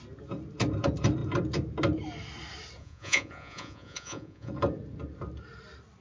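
Metal parts of a van's rear wheel hub being handled: scattered clinks and knocks with some rubbing and scraping.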